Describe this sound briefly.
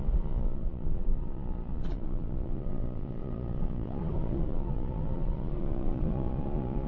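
Kubota M5-091 tractor's four-cylinder turbodiesel running under load while pushing deep snow, its engine pitch rising and falling repeatedly, with a few sharp knocks now and then.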